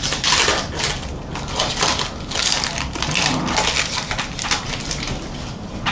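Upper Deck SP Authentic hockey trading cards being flipped through by hand: quiet, irregular papery flicks and slides of card stock against card stock.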